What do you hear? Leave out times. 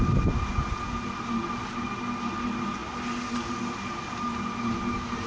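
Round Up amusement ride running: its tilted, spinning wheel's drive machinery gives a steady mechanical hum with a high, constant whine.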